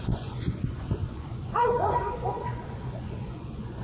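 A dog gives one short, high-pitched yip about two seconds in, after a few soft thumps at the start.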